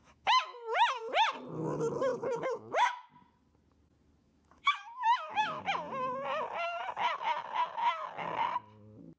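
A Cavalier King Charles Spaniel 'talking': wavering yowls and whines that slide up and down in pitch, in three runs with short pauses between.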